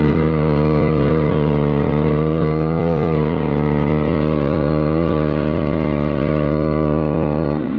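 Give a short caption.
Two-stroke brush cutter engine revved to high speed while its blade sweeps through grass.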